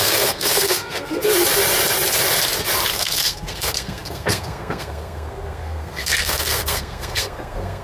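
Aerosol spray-paint can hissing as paint is sprayed onto metal parts: a long spray, then a series of shorter bursts with pauses between, growing shorter and fainter in the second half.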